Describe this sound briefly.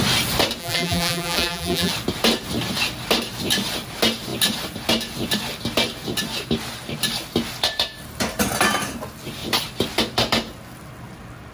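Metal ladle clanking and scraping in an iron wok while tossing dried chilies with lobster, crab and chicken wings in a stir-fry.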